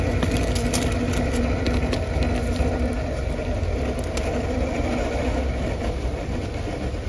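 Axial Capra 1/10-scale rock crawler's Hobbywing Fusion SE brushless motor and geared drivetrain running at slow crawl speed, a steady low hum, with scattered small clicks of tyres and chassis on rock.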